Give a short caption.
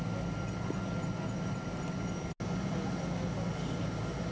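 Steady jet airliner cabin noise while taxiing.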